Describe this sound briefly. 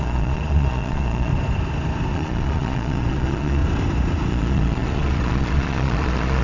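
Road traffic moving close alongside a bicycle: car, pickup and motorcycle engines with tyre noise, as a loud, steady low rumble.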